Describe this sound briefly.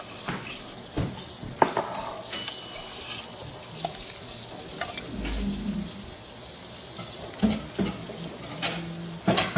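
Irregular clicks, taps and light scraping of small utensils against plastic cups and trays while a candy-kit strawberry sauce is stirred and mixed.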